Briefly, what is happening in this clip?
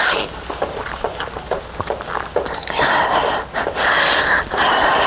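A woman breathing hard from exertion, with short, faint, irregular exhales.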